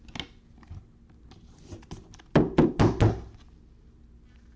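Gloved hands handling trading cards in rigid plastic holders: a few light clicks, then a quick run of five or six dull knocks about two and a half seconds in. A faint steady hum lies under it.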